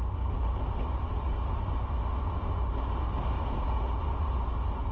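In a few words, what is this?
motorcycle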